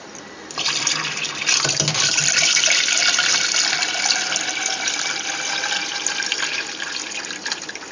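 Kitchen tap turned on about half a second in, running a stream of water into a metal pot in a steel sink and filling it.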